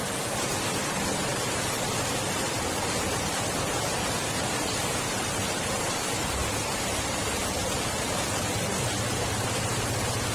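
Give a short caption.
Steady rushing of water flowing through a concrete culvert beneath a steel grate, an even hiss with no breaks.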